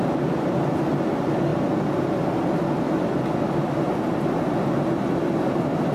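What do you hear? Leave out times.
Cabin noise of a Boeing 767-300 in cruise, heard inside the cabin by the wing: a steady, even rush of airflow and engine noise from its Rolls-Royce RB211 engines, with a steady low hum underneath.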